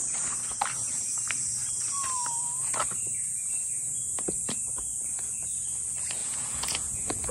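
Steady high-pitched drone of insects, with scattered light footsteps and clicks, and one short whistle that dips in pitch about two seconds in.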